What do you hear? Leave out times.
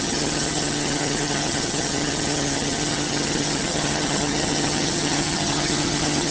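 Model traction steam engine running on compressed air, turning a flat belt that drives an unloaded jack shaft: a steady mechanical running sound with several held tones.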